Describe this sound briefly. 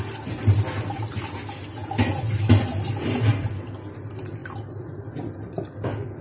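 Soaked tamarind water being poured from a steel bowl through a mesh strainer into a glass bowl, splashing and trickling.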